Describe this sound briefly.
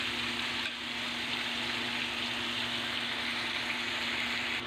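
Pork pieces sizzling as they fry in a wok, with a spatula stirring them and knocking against the pan now and then; a steady low hum runs underneath.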